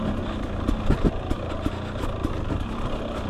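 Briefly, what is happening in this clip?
Two-stroke single-cylinder engine of a Husqvarna TE250i dirt bike under way on rough trail, its revs rising and falling with several louder bursts of throttle. Frequent short knocks and clatter run through it.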